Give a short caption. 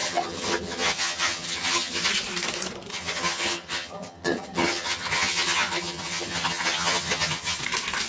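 Plastic packaging wrap crinkling and tearing as it is pulled off the chair's gas-lift column and other parts.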